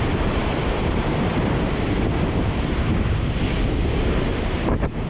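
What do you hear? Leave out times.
Gale-force wind buffeting the microphone over the rush of breaking sea waves.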